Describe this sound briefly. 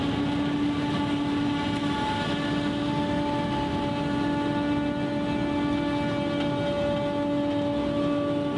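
Krone BiG X 650 forage harvester chopping maize, a loud steady machine noise.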